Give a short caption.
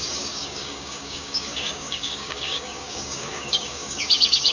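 Forest insect chorus: a steady, high-pitched buzzing drone. Birds call over it with short chirps, quick rattling trills and one brief whistled note.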